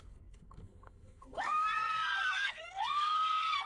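A person screaming twice in a high pitch. The first scream starts about one and a half seconds in and rises then falls. After a short break the second is held steady and cuts off just before the end. Low steady background noise comes before the screams.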